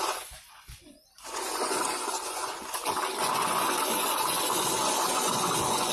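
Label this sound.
toy truck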